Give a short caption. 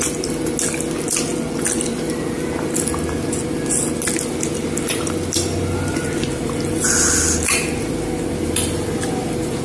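A person eating close to the microphone.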